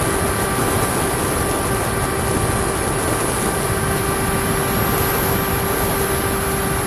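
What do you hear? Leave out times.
RC model plane's motor and propeller running steadily in flight, heard from the camera on board.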